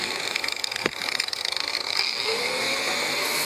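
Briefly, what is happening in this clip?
Electric angle grinder running continuously with a high whine while it grinds the head of a link pin flat on a heavy 530 steel motorcycle drive chain. Its motor pitch sags each time it is pressed into the pin and climbs back when eased off, several times over.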